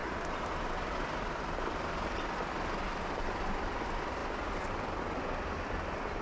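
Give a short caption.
Steady outdoor street ambience with a low hum of distant road traffic.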